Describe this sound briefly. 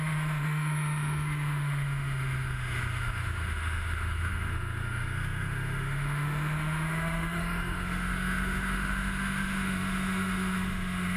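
Kawasaki ER-6f's parallel-twin engine under way, heard from the bike with a rush of wind and road noise.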